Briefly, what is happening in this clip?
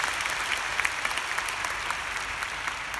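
Large sumo arena audience clapping.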